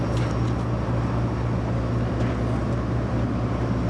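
Charter fishing boat's engine running steadily underway: a constant low drone with a strong hum just above 100 Hz.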